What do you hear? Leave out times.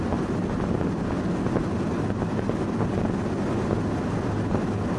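Steady engine and road noise inside a moving car's cabin: a low, even hum with tyre and wind rush.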